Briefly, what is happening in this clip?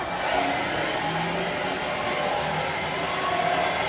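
Haas VM-6 vertical machining centre's table traversing under power.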